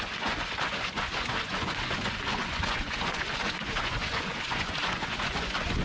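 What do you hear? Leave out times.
Running footsteps of a group of runners on a path, a quick, scattered patter of footfalls.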